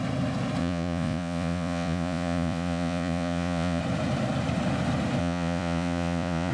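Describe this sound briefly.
New Holland TX32 combine harvester at work in a grain crop.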